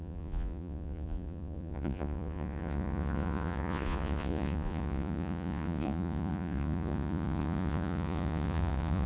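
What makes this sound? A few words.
vehicle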